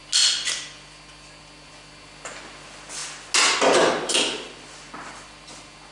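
Sharp metallic clicks and clinks of metal printing type and a metal composing stick being handled and set down, followed about three seconds in by a louder cluster of knocks and clatter.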